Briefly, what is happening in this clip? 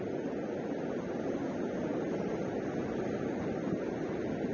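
Sea surf breaking on a sandy beach.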